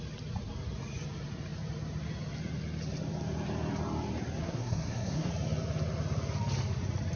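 Low, steady engine rumble of a motor vehicle, growing a little louder about halfway through.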